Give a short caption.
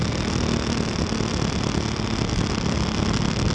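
Motorcycle engine running under way with heavy wind rush.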